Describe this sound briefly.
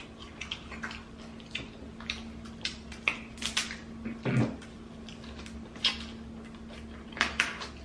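Seafood being eaten by hand: irregular sharp cracks and clicks of crab shells being broken and picked apart, with wet chewing and smacking.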